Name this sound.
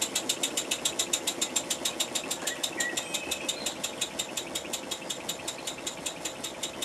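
model engine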